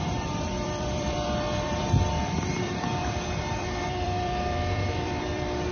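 Steady low mechanical drone with an even hum, typical of engines or machinery running at an industrial loading dock, with one dull thump about two seconds in.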